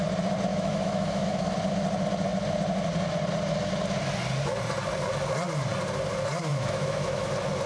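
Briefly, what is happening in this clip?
IndyCar's Honda V8 running at a steady idle in the pit box.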